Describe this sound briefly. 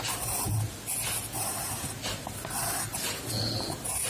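Pencil scratching faintly on paper in short, irregular strokes, with a few light ticks as the tip touches down.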